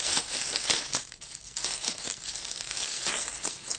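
Clear plastic packaging crinkling and crackling as hands pull it open, in an irregular run of sharp crackles.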